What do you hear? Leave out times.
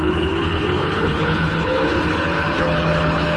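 Metalworking lathe starting up.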